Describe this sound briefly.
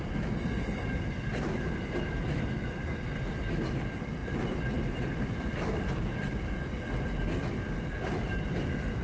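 Container freight wagons rolling past close by.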